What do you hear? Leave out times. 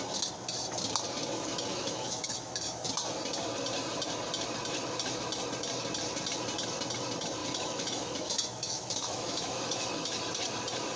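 Metal ladle scraping and clanking against a wok as fried rice and egg are stirred and tossed, the rice sizzling, over the steady rush of a high-flame gas wok burner.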